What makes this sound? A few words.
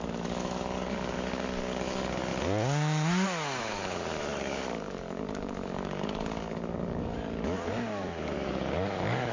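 chainsaw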